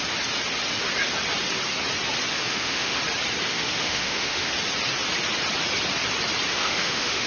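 Fast floodwater rushing down a street in a torrent, a steady, even noise.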